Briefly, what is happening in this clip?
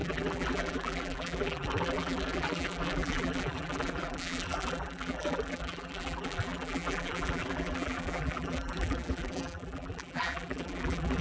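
Mountain bike descending a rough dirt trail at speed: a steady rush of wind on the microphone and the rolling noise of knobbly Maxxis Minion tyres, with frequent knocks and rattles from the bike over the bumps.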